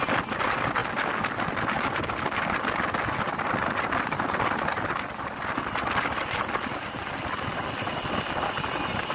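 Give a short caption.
Motorboat engine running under way, with wind buffeting the microphone.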